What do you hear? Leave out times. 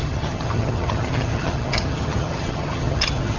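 A person chewing crunchy food close to the microphone.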